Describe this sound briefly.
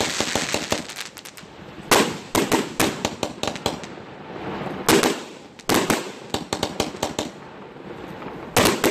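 A multi-shot firework cake firing: a rapid, irregular run of launch thuds and bursting reports.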